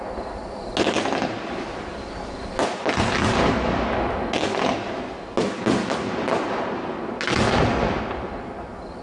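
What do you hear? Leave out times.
Aerial fireworks display: a long run of sharp bangs from shells bursting overhead, each echoing away.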